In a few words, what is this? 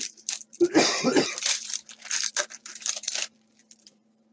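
card pack wrapper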